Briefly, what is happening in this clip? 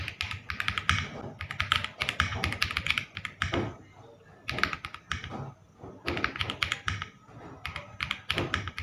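Mechanical keyboard with Zuoce Litchi Milk tactile switches being typed on in quick runs of keystrokes with short pauses between them, each key giving a crisp, clacky click.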